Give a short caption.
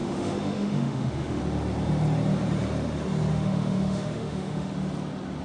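A vehicle running: a steady low hum whose pitch steps up and down a few times, over background noise.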